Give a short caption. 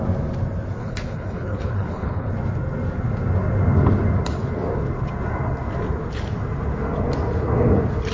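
Outdoor ambience: a steady low rumble, with faint murmuring and a few scattered sharp clicks.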